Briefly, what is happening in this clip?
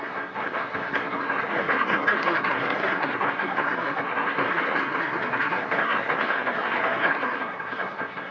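Dockside ambience.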